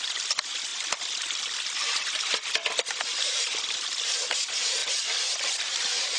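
Water trickling steadily, with metal bowls clinking and knocking against each other and a wooden plank as they are handled for washing; the sharpest knocks fall a little before half a second in and in a cluster around two and a half seconds in.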